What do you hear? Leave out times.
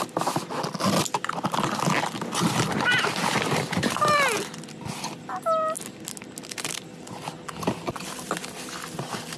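Parcel being unpacked by hand: cardboard, packing tape and bubble wrap rustling and crinkling in irregular bursts, with sharp crackles and taps.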